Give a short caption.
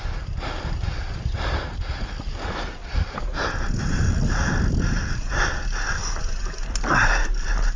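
Mountain bike descending a rough dirt trail, its frame and chain rattling and knocking over roots and bumps, with tyres scrabbling on the dirt. Wind rumbles steadily on the microphone.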